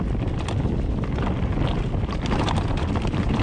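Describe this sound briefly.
Wind buffeting the camera microphone while a Cube Stereo 150 C62 mountain bike rolls along a trail, with the rumble of the tyres and frequent short clicks and rattles from the bike over the rough ground.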